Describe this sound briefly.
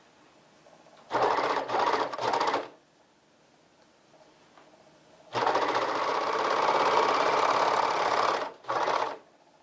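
Overlock machine (serger) stitching and trimming a seam's raw edge, running in bursts.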